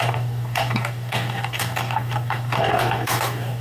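Typing on a computer keyboard: quick, irregular keystrokes, with a couple of sharper strokes about three seconds in, over a steady low hum.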